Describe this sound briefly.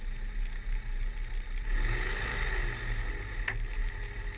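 Pipistrel Virus Short Wing light aircraft's engine and propeller running at taxi power, with propwash buffeting the microphone into a heavy low rumble.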